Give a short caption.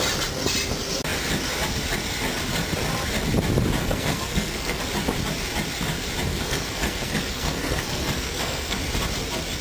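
Steam locomotive running along the line, heard from beside its cab: the wheels click over the rail joints under a steady rush of wind noise on the microphone.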